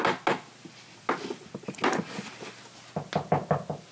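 Series of quick, light knocks and taps on a hard surface, coming in several short clusters.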